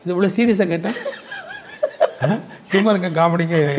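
A woman and a man laughing together in conversation, mixed with some speech; the woman laughs, the man chuckles.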